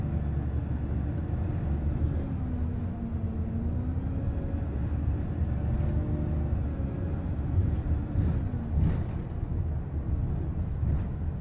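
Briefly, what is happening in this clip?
Optare Versa single-deck bus heard from inside the saloon while under way: its engine and drivetrain tone rises and falls several times as the bus speeds up and slows, over a steady low rumble. A few short knocks and rattles come through.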